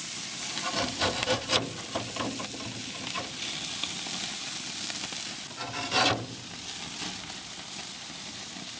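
Beef burger patties sizzling on the grates of a gas grill over open flame, a steady hiss, with a few short clatters about a second in and a louder burst around six seconds in.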